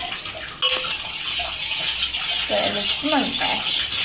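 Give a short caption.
Metal spoon stirring a thin custard-powder mixture in a stainless steel pot, scraping in repeated strokes.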